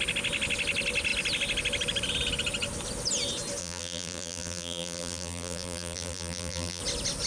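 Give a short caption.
Small birds calling.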